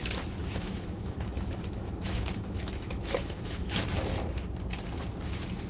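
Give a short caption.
Potting soil being scooped and poured into cut plastic bottle planters and pressed down by hand, the thin plastic crinkling and the soil rustling in irregular scrapes, over a steady low rumble.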